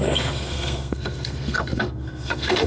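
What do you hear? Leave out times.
A hooked pick tool scraping and clicking against a stuck rubber hose and its plastic nipple as the hose is worked loose, with a few short sharp knocks among the scrapes.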